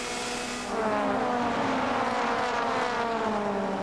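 WTCC touring car engines running hard on the circuit. About a second in, a louder engine comes in and its pitch slides slowly down over the next few seconds.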